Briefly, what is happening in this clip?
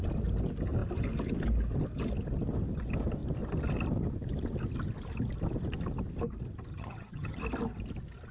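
Choppy sea water slapping and splashing against a small wooden outrigger canoe's hull, with wind buffeting the microphone.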